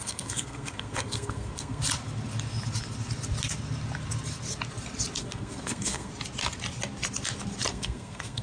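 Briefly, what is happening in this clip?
A sheet of origami paper being folded and creased by hand: faint, irregular crackles and sharp little paper snaps as the folds are worked and pressed, a few of them louder than the rest.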